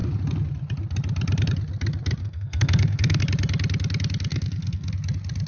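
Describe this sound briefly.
Custom Harley-Davidson V-twin motorcycle engine running.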